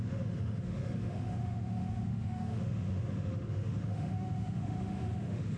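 Railway level-crossing warning alarm sounding a two-tone signal, a higher and a lower tone taking turns, each held about a second and a half, warning that a train is approaching. A steady low rumble runs beneath it.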